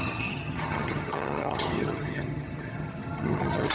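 Rustle and scuffing of fencers moving, then a sharp clack of steel training longswords meeting near the end.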